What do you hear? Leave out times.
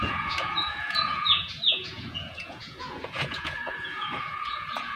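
Chickens and other birds calling in the background, in long drawn calls with a few short rising chirps. Soft clicks of lettuce and food being handled are heard through them.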